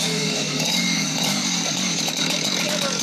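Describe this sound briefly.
Two-stroke Husqvarna chainsaw running steadily without cutting.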